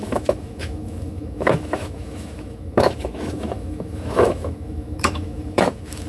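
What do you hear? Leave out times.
Sharp clicks and knocks at irregular intervals, about nine in all.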